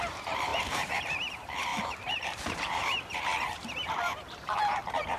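A flamingo flock calling: a chorus of many short, overlapping honking calls.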